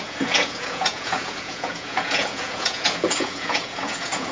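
Small battery-powered 3D-printed toy walking robots ticking and clicking as their motors drive their walking legs: a faint, rapid, uneven run of clicks, several a second.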